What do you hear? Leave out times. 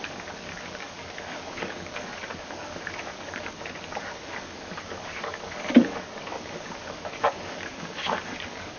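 A litter of puppies eating dry kibble together from one bowl: faint steady crunching, lapping and scrabbling, broken by a few sharp clicks and knocks.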